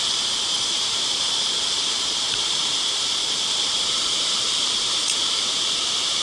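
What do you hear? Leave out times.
Steady high-pitched insect chorus.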